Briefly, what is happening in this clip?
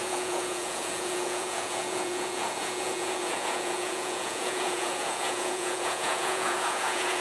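Master Blaster 4.0 bird blower switched on.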